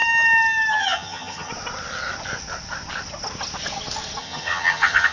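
A desi rooster crowing. The long held note ends with a falling drop about a second in. Hens cluck softly afterwards, and the clucking gets busier near the end.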